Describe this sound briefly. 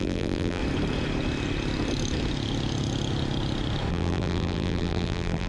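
Motorbike engine running at road speed close to the microphone, its pitch rising and falling as the throttle changes, over a steady low rumble.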